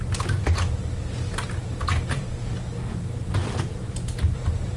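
Typing on a computer keyboard: scattered single keystrokes and short runs, irregular with pauses between them, over a low steady hum.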